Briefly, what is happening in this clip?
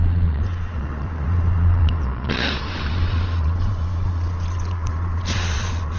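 Water sloshing and splashing around a camera held at the surface, in short bursts over a steady low hum.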